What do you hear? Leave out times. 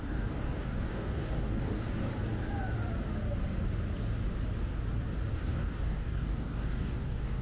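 City road traffic: a steady rumble of cars and motorbikes passing at a busy junction.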